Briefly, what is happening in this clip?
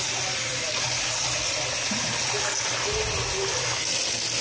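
Kitchen faucet running steadily into a stainless steel sink and into a saucepan as long grain rice is rinsed.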